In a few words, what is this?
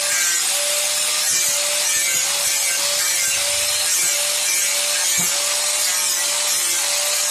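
angle grinder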